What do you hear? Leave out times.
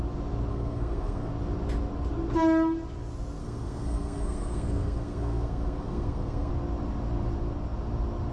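Sanyo Electric Railway 3000-series electric train pulling away and gathering speed, heard from the cab.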